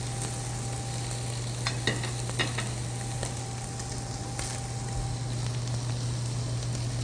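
Steaks sizzling on a ridged stovetop grill pan over a gas burner, a steady hiss over a low hum, with a few light clicks; the sound cuts off abruptly near the end.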